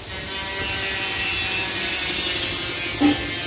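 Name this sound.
motor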